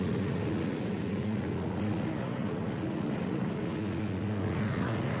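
Lawn mower engine running steadily at a constant speed, heard close up.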